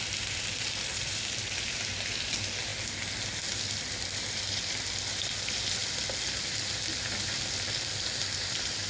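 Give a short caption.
Pork slices sizzling on an electric grill plate.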